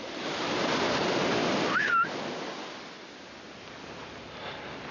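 Surf washing onto a sandy beach: a wave's rush swells to a peak about two seconds in and then ebbs away. A brief high chirp sounds at the peak.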